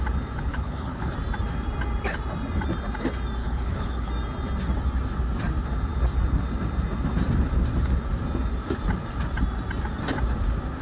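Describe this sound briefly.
Interior noise of a city bus driving.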